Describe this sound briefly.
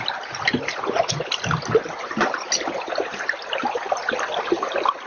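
Small fell stream babbling and trickling over stones: a busy, even splashing full of small plops.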